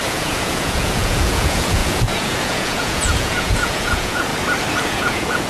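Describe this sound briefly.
Blue-crowned trogon singing.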